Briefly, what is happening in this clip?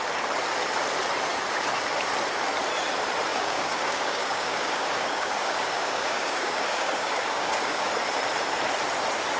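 Steady rushing of flowing stream water feeding a waterfall.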